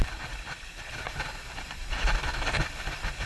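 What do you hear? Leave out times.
Mountain bike rolling over a loose gravel dirt road: a steady low rumble of tyres on stones, with scattered sharp clicks and rattles as the bike jolts over rocks.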